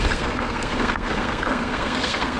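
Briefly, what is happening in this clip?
Mountain bike riding down a dirt trail.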